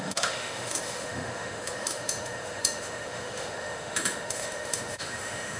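A handful of light metallic clinks and taps, scattered irregularly over several seconds, over the steady hum of a running machine.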